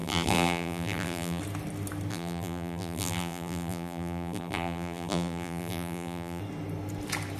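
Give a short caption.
Metal ladle clinking against a nonstick pot and a white ceramic bowl as soup is ladled out, with liquid dripping and pouring. There are about nine sharp clinks at irregular intervals over a low steady hum.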